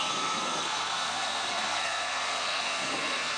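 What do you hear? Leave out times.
Ford four-wheel-drive tractor's diesel engine working under load as it pulls an air seeder, mixed with steady high whines from the seeder.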